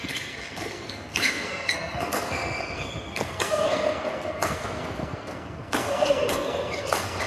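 Badminton rackets striking a shuttlecock in a doubles rally, about four sharp cracks echoing in a large hall, with short squeaks of court shoes on the floor between the shots.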